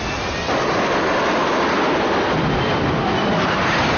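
Jet engine of a Harrier jump jet running at full power as the aircraft takes off, a loud steady rushing noise that steps up sharply just under a second in.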